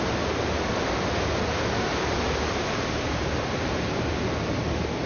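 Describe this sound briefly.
Ocean surf breaking close to shore and foam washing up the sand: a loud, steady rush of noise.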